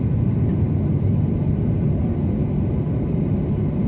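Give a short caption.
Cabin noise of a jet airliner taxiing: a steady low rumble from the engines at taxi power and the wheels rolling on the taxiway.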